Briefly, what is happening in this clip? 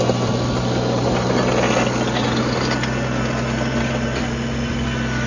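Kubota BX compact tractor's diesel engine running steadily while it works snow with a rear blade.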